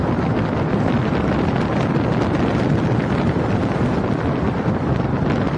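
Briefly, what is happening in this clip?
Steady rush of wind on a car-roof-mounted microphone, mixed with the car's road and traffic noise while driving through a highway tunnel.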